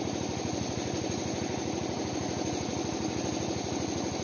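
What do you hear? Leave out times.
An engine running steadily, a constant unchanging hum, with faint short high chirps now and then.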